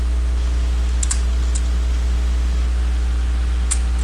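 Computer mouse clicking a few times: a quick pair about a second in, one shortly after, and two more near the end, over a faint steady low hum.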